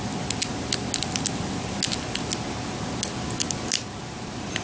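Small plastic LEGO pieces clicking and snapping as fingers handle them and press them together: irregular sharp clicks, with one louder snap near the end.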